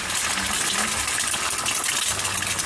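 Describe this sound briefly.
Eggs sizzling and crackling as they fry in hot oil in a pan.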